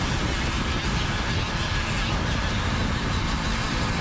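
Flex-shaft rotary tool spinning a sanding drum against a carved wooden decoy head: a steady motor whir with the rasp of sanding, unbroken throughout.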